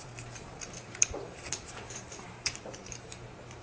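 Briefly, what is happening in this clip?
Scattered sharp clicks of poker chips being handled and stacked at a poker table, over a steady low room hum.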